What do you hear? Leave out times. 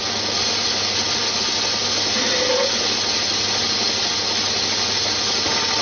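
Myford ML7 lathe running with its spindle at about 720 rpm while turning a bar: a steady machine hum and whine.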